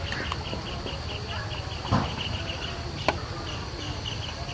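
Insects chirping in a rapid, regular pulse of about five chirps a second over a steady high insect hum. A soft thump about two seconds in and a single sharp click a little after three seconds.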